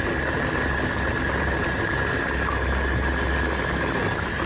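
Mutton curry of broth and tomatoes boiling hard in a metal karahi on a gas burner: a steady bubbling hiss with a constant high tone underneath.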